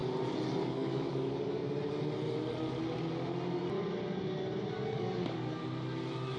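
A pack of pre-1981 Formula Ford race cars, each with a Ford Kent 1600 four-cylinder engine, running close together through a bend. Several engines sound at once, their pitch rising as the cars accelerate.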